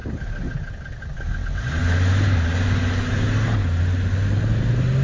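Puch G-wagon's engine under load as the truck climbs a steep muddy bank. It is quieter for the first two seconds, then comes on strongly, and the revs rise slowly toward the end.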